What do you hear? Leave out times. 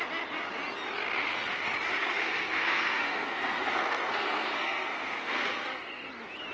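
Thick-billed murre colony calling: many adults on the cliff ledges calling over one another in a dense, continuous chorus of wavering calls.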